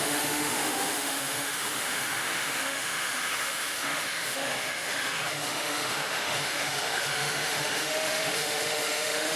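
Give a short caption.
Engines of a pack of 270 micro sprint cars running together on a dirt oval, their revs rising and falling as the cars circle the track.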